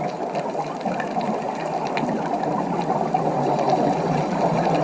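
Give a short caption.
Muffled underwater sound picked up through a camera's housing on a scuba dive: a steady rush of water and bubbles, swelling a little now and then.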